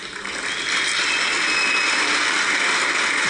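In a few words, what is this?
applause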